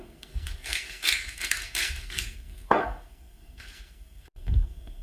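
A salt shaker shaken over raw short ribs in several short, hissy bursts, with sharp knocks as the shakers are set down on a wooden counter. A few dull thumps come from handling the meat trays.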